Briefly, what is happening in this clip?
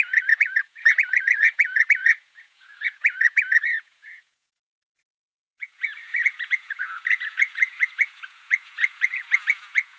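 European bee-eaters calling.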